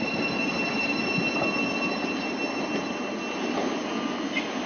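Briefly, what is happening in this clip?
Electric passenger trains passing through a station.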